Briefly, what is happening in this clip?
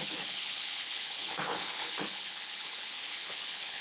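Food sizzling as it fries in a skillet, a steady hiss that swells now and then, broken by a few sharp knocks and clinks against the pan.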